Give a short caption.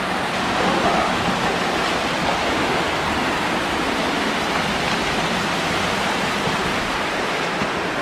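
Underground river in a cave, a steady rush of flowing water.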